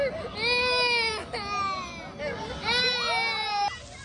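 A toddler crying in three long, high wails, each about a second long, which cut off suddenly near the end.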